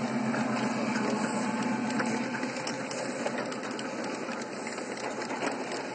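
Ride-on miniature train passing: the locomotive's steady motor hum fades about two and a half seconds in as it moves away, then the freight cars roll by with scattered light clicks of wheels on the track.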